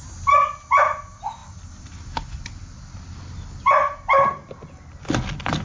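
Dogs barking in short pairs: two barks about half a second in, a short third bark, then two more about four seconds in. Two sharp knocks follow shortly after.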